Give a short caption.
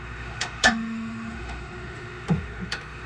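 Irregular metallic clicks and clinks of hand tools working on the rocker-arm gear of a Detroit Diesel 8V92 cylinder head, over a steady hum.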